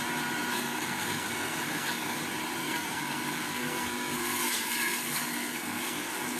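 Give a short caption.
Electric blender running steadily while blending fruit for juice.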